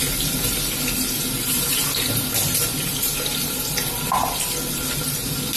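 Kitchen tap running into a sink, a steady stream of water, with a short clink about four seconds in.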